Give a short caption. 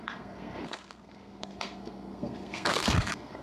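Plastic bag of shredded mozzarella crinkling in the hand as cheese is sprinkled out.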